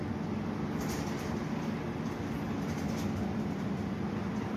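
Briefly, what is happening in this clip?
Interior ride noise of a 2015 Gillig 29-foot hybrid bus under way: the steady drone of its Cummins ISB6.7 diesel and Allison hybrid drivetrain, with pitch that drifts up and down as it changes speed.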